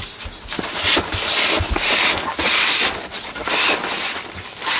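A cardboard shipping box being grabbed and shifted, with irregular rustling and scraping and a few light knocks.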